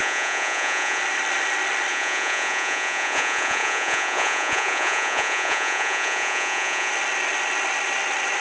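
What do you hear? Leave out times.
Blendtec home blender motor running at full speed (speed 10), grinding a jar of food into a thick purée, with the audio played backwards. A loud, steady motor whine.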